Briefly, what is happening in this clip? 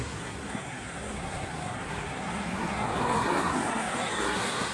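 Street traffic.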